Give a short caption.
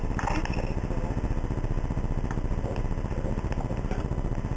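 Steady low rumbling drone on a recorded phone call.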